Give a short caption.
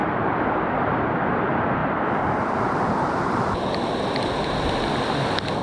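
A swollen, muddy river in flood rushing over rapids: a steady, loud rush of water.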